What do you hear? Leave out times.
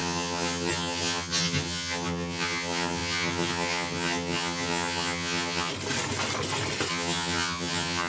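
Cow being hand-milked.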